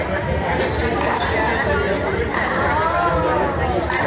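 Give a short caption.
Voices chattering and calling, echoing in a large gym, with scattered sharp pops of pickleball paddles striking the plastic ball and the ball bouncing on the hardwood court.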